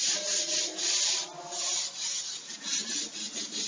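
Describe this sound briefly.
Chalkboard being wiped clean with a duster: quick repeated rubbing strokes of the eraser across the board.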